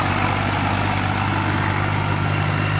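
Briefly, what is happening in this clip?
Rice combine harvester running steadily while cutting and threshing rice: a continuous diesel engine and machinery drone.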